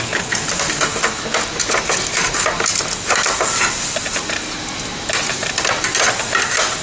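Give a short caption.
A 1771 floppy disk controller chip, a 40-pin chip, being pried out of its socket on a TRS-80 Model I expansion interface board with a small flat screwdriver and fingers. It gives a scatter of small irregular clicks.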